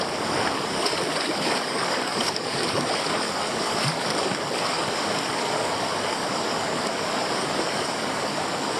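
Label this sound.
rapids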